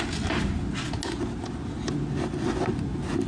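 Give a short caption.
Irregular light clicks and taps of small hard objects being handled, about seven in all.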